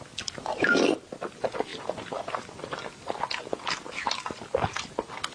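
Close-miked eating: chewing and wet mouth clicks from a person eating whole boiled eggs in chilli sauce, with one louder, noisier mouth sound about half a second in.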